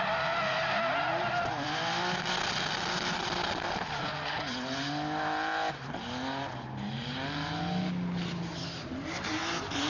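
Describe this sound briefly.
Drift cars' engines revving hard, the pitch climbing and dropping again and again as they slide through corners, with the steady hiss and squeal of tyres spinning on the asphalt.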